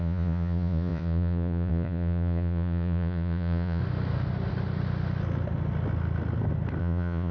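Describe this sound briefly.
Motor vehicle engine running steadily with a strong low hum, heard from a moving vehicle.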